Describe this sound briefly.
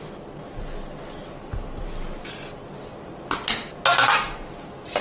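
Kitchen handling sounds from making bread dough: scattered clicks, knocks and scrapes of a spoon, a glass jar and dough on a wooden benchtop, with hands brushing flour.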